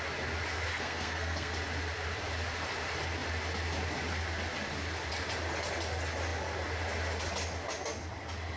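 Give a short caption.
Wheels of a moving passenger train clattering on the rails, with irregular sharp clacks as they pass over rail joints.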